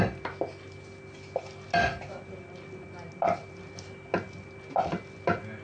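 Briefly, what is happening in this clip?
Irregular clinks and knocks of dishes and cutlery, about a dozen sharp strikes.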